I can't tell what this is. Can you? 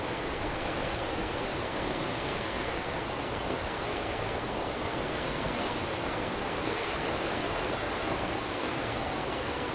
Soundscapes > Nature
Waterfall, large distance
The Loup of Fintry in Scotland from afar. ORTF recording with Line Audio CM4's.
nature, loup-of-fintry, waterfall, field-recording